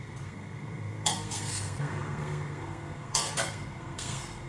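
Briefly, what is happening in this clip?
Metal ladle scraping and clinking against the inside of a stainless steel pot while scooping boiled dumplings out of the water.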